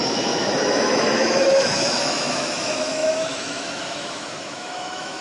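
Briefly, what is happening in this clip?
Stuttgart Stadtbahn DT8.11 light-rail car first standing with its equipment running steadily.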